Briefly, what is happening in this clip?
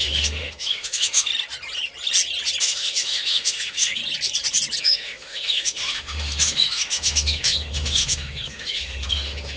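A flock of budgerigars chattering and chirping nonstop, many birds at once, in rapid overlapping twitters. A low rumble comes and goes several times underneath.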